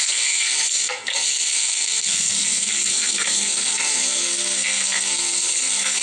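Sizzling of bread frying in a non-stick frying pan: a steady hiss that starts abruptly and breaks off briefly about a second in.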